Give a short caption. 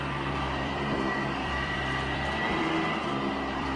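Custom-built Sanitaire SC886 commercial upright vacuum with an 8-amp Sanitaire motor running steadily while pushed across carpet: a constant motor hum with a thin high whine over it.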